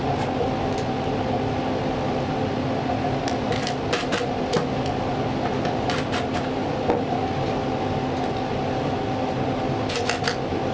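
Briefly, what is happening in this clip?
Steady background hum with scattered light clinks and knocks, bunched in a few clusters, from screws and tools being handled on a plywood workbench.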